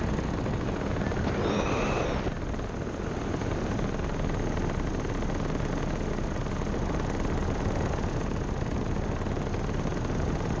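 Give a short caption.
Paramotor engine and propeller running in flight, mixed with heavy wind rush on the microphone.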